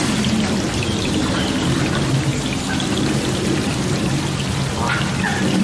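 Steady heavy rain pouring down.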